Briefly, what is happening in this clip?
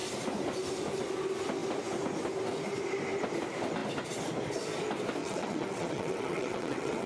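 Tobu 9000 series electric commuter train passing close by.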